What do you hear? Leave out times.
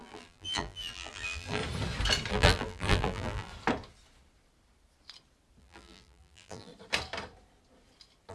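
Wooden handloom weaving twill: wooden knocks, clacks and rubbing as the shuttle is passed through the warp and the beater is pulled against the cloth.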